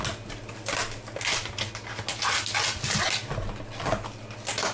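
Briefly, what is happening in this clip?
Baseball trading cards and their box packaging being handled and opened: irregular clicks, taps and rustles, over a steady low hum.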